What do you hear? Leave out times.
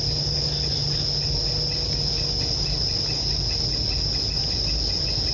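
Steady high-pitched chirring of night insects in a tropical forest, with a low steady hum beneath it.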